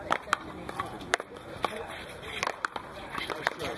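One-wall paddleball rally: a hard rubber ball cracking off paddles and the concrete wall, seven or eight sharp knocks at uneven spacing, with people talking in the background.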